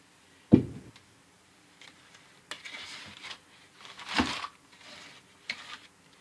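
Handling on a countertop: a sharp thump about half a second in, then crinkling and rustling of plastic and paper plates, a second thump around the middle, and a short crinkle near the end.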